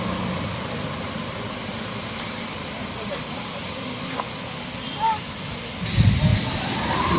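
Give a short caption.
Street traffic: motorbike and scooter engines passing.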